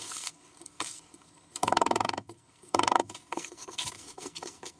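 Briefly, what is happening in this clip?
Hand float and wooden screed stick scraping and packing gritty sand-and-cement deck mud around a shower drain: irregular rasping strokes with a few louder, sharper ones.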